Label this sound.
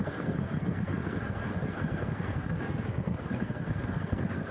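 motorcycle engine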